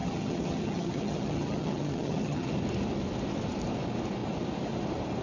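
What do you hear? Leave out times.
Steady road and tyre noise of a car driving on a wet highway, heard from inside the cabin, with rain on the windscreen.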